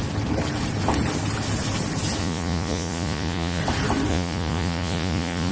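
Stuffed eggplants and chopped tomato sizzling and bubbling in their own juices in a frying pan, with a few light clicks of a spatula as they are turned.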